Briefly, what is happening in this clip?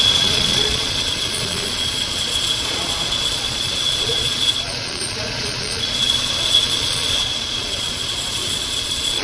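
Bench grinder running with a steady hum while the tip of a worn steel punch is ground against the stone wheel to re-dress its point.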